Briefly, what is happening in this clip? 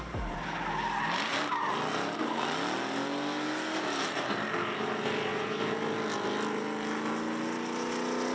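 Car engine revving, its pitch rising and falling over and over, while the tyres squeal and skid on the track surface.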